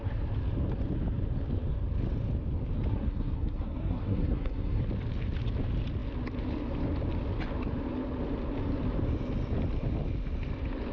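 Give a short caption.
Wind buffeting the microphone of a camera on a moving mountain bike, with a steady low rumble and many small clicks and rattles from the bike on rough ground.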